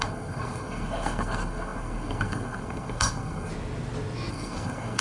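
A few sharp clicks over quiet room tone, the loudest about three seconds in and another near the end, with fainter ticks between.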